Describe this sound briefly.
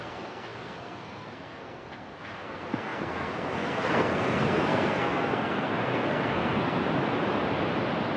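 Ocean surf breaking and washing up the beach: a steady wash that swells with each breaking wave.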